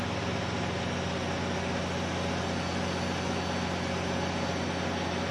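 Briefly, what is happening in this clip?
A GO Transit MP40PH-3C locomotive's EMD 710 diesel prime mover running steadily and loud at close range, with a deep, even drone.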